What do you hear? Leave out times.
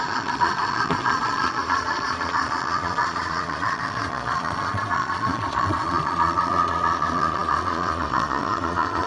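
00 gauge model of an Ivatt 2-6-2 tank locomotive running with an autocoach: a steady hiss over a low rumble from the wheels on the track.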